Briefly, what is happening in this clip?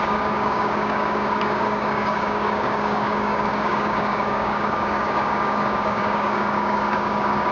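Tobu 10030 series electric train running between stations, recorded inside the passenger car: a steady rumble of wheels on rail with several steady whining tones from the traction equipment, holding an even pitch throughout.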